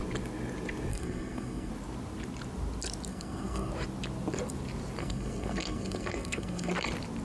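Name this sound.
chewing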